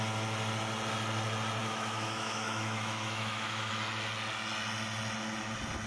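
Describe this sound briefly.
Airboat engine and propeller running at speed, its whine falling in pitch and fading as the boat speeds away. Under it runs a steady low engine hum.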